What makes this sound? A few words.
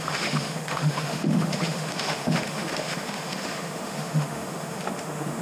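fishing gear handling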